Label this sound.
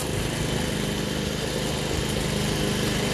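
lawn mower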